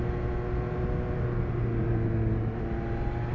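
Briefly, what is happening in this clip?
Stock exhaust of a 2021 Triumph Speed Triple 1200 RS's inline three-cylinder engine, heard on board while riding.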